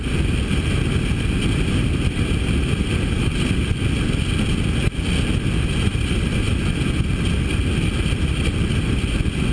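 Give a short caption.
Steady riding noise from a Harley-Davidson motorcycle cruising at road speed: the engine running under a constant rush of wind on the microphone, with no clear rise or fall.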